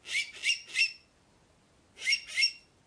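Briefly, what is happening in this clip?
Handmade aluminium mocó (rock cavy) call blown by mouth, imitating the rock cavy's call: short, sharp whistled squeaks in bursts of one to several.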